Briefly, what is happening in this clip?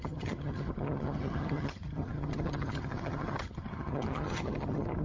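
Rifle fire.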